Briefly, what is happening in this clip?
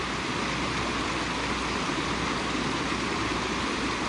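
Water of a small rocky creek rushing over cascades, a steady even rush.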